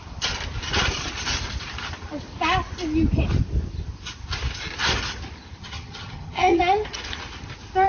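Two short, indistinct bits of a voice, with noisy rustling bursts around half a second in and about four and a half seconds in, over a low rumble.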